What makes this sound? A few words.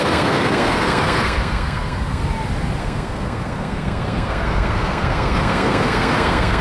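ocean waves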